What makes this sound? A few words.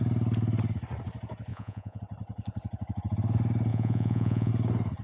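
motorcycle engine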